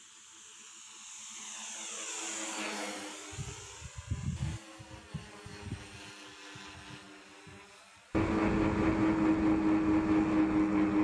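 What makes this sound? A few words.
RC plane motor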